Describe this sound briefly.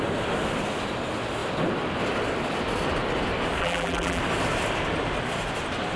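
Freight train of autorack cars rolling past close by, a steady, even rumble of wheels on the rails.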